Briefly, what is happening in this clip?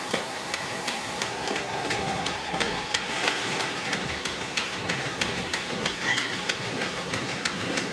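Belt-driven pedestal grinder (a 1923 Mayer-Schmidt) running steadily with its wheel spinning free.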